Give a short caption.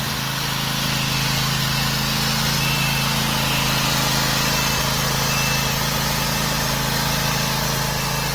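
Petrol engine of a Snapper zero-turn riding mower, converted into a disinfectant sprayer, running steadily at an even speed as the machine drives along spraying.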